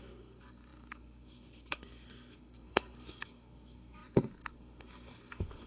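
Small handling sounds of a paint bottle and plastic palette on a worktable: a few short, sharp clicks and taps about a second apart, the loudest a duller knock about four and a half seconds in, as black paint is dispensed into the palette.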